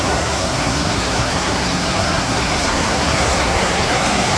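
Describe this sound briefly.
Creek water rushing over a low dam and down a rocky cascade.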